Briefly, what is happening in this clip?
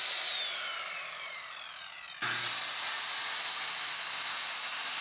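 Cordless circular saw cutting a pressure-treated board: a falling whine as the blade winds down.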